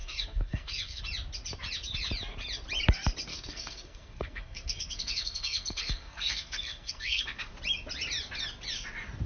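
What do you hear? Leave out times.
A colony of cockatiels squawking and chattering continuously, many short, quickly falling calls overlapping.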